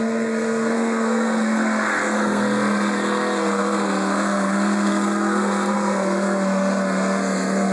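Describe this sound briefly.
Pulling truck's engine at full throttle, dragging a weight-transfer sled.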